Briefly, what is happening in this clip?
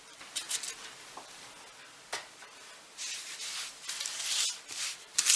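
Hands rubbing and patting a ball of bread dough on floured baking paper.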